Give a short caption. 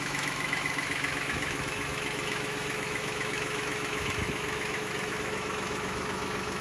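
Yanmar YM1610D compact tractor's diesel engine idling steadily.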